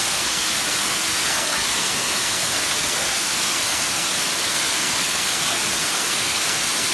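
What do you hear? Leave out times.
Waterfall rushing steadily and loudly, with close, hissy falling water.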